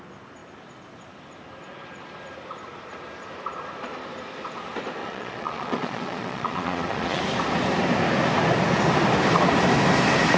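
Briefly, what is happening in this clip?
JR Freight container train passing.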